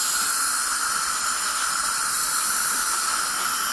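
Dental suction running with a steady hiss, a faint constant tone inside it.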